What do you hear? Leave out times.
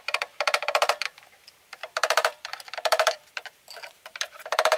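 Ratchet wrench clicking in quick runs.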